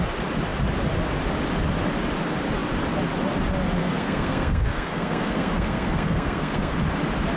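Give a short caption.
Wind buffeting the camera microphone in uneven gusts, with a deep rumble throughout.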